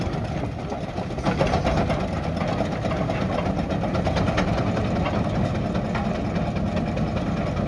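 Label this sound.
steam engine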